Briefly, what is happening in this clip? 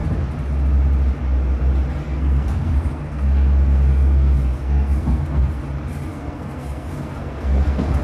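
Sheffield Supertram running between stops, heard from on board: a loud, low rumble of the tram's running gear on the rails that swells and eases.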